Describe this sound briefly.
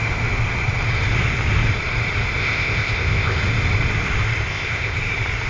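Steady wind rushing over the camera microphone of a skydiver flying under an open ram-air parachute canopy.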